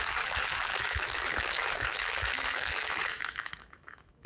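Ice rattling hard in a sealed cocktail shaker being shaken, stopping about three seconds in. Two sharp knocks follow near the end.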